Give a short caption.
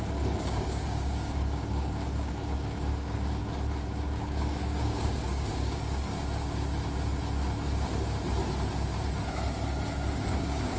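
A tractor engine and the five-fan paddy thresher it powers, running loudly and steadily without change.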